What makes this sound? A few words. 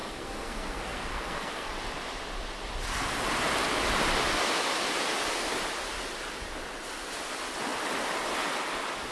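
ambient noise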